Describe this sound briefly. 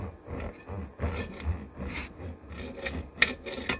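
Table knife sawing back and forth through a grilled steak, the blade rasping on the plate beneath in repeated strokes.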